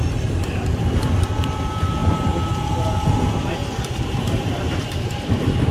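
Model freight train cars rolling past close by: a steady rumble of the wheels on the track with scattered light clicks. A thin, faint whine sounds for about two seconds starting about a second in.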